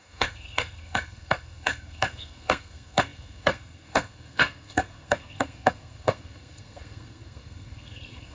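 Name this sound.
knife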